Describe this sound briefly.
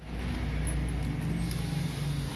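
Steady low rumble of an engine running.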